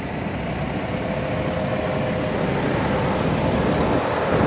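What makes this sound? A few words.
traffic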